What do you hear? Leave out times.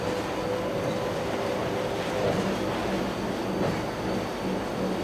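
Seattle Monorail Alweg train running along its elevated concrete guideway, heard from inside the car: a steady rolling noise with a steady hum.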